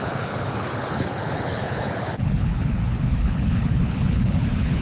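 Ocean surf with wind buffeting the microphone; about two seconds in the sound changes abruptly to louder, closer surf washing over rocks and a pebble beach, a steady low roar.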